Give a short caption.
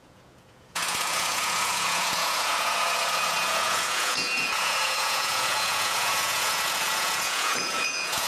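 Reciprocating saw cutting through a length of metal strut channel.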